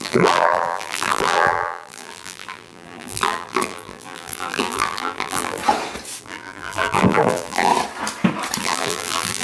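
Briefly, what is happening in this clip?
German Shepherds barking excitedly in play, in several loud bouts of rapid barks with short pauses between.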